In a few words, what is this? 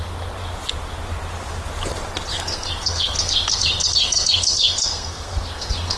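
bird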